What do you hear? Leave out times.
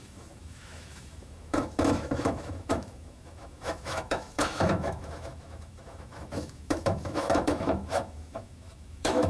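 Flathead screwdriver scraping and knocking in the plastic rail of a dryer's lint filter housing, clearing out packed lint.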